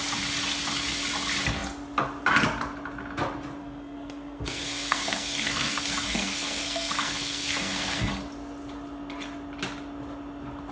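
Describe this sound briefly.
Kitchen faucet with a pull-down sprayer running into the sink during hand dishwashing.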